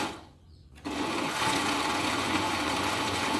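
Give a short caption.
Electric countertop blender running steadily as it blends a liquid mixture.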